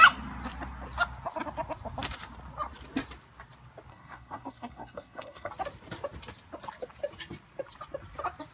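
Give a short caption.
Chickens clucking and pecking at kale leaves.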